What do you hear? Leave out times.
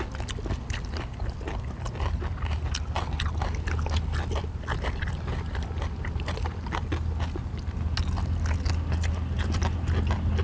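Several people chewing mouthfuls of pheasant dumplings, with many small wet mouth clicks close to the microphone, over a low steady rumble.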